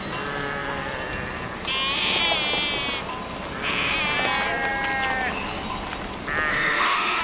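A flock of sheep bleating, several quavering calls overlapping, the loudest coming about two seconds in, midway, and again near the end.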